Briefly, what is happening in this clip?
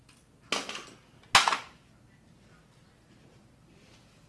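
Pneumatic staple gun firing staples into a cabinet side panel: four sharp shots.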